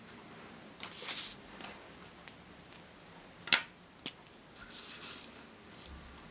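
A plastic ruler rubbing and sliding across a sheet of paper, with two sharp clicks about half a second apart a little past the middle.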